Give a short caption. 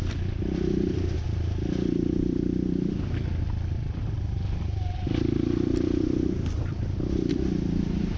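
2017 Suzuki DR200's single-cylinder four-stroke engine running through an FMF Q4 slip-on exhaust under way on a dirt trail, its note stepping up and down with throttle and gear changes. Occasional sharp clatter and knocks from the bike over the rough ground.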